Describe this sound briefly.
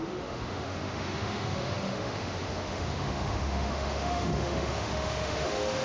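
Ambience of a busy indoor exhibit hall.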